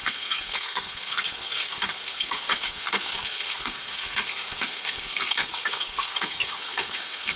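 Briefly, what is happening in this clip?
Hands unpacking CPU-cooler hardware: small metal mounting brackets and screws clinking and clicking on a desk, with paper and plastic packaging rustling.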